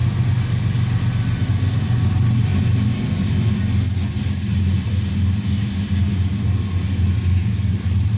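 Norfolk Southern freight train passing: a diesel locomotive, then autorack cars rolling by, giving a steady low rumble heard through the car's windshield.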